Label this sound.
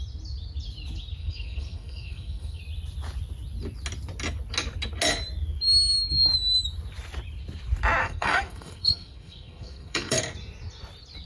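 gate latch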